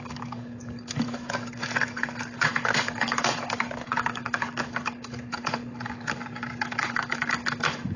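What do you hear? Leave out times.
Hand screwdriver driving screws into the plastic body of a Big Mouth Billy Bass singing fish, with clicks and knocks from the plastic back shell being handled and fitted. Irregular runs of small sharp clicks come in spells, over a steady low hum.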